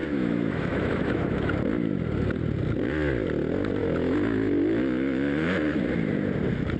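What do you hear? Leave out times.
Motocross dirt bike engine revving up and down over and over as the rider works the throttle and shifts, heard from a helmet-mounted camera.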